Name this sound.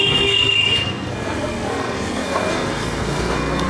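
street traffic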